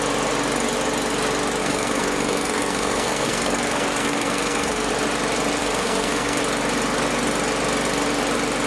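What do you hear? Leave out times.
Yard Machines push mower's MTD Powermore engine catching on the pull and running steadily, shaking the whole mower hard: the blade is bent.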